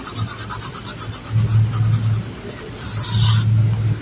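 Graphite pencil scratching faintly across a paper Zentangle tile in short repeated strokes, laying down shading.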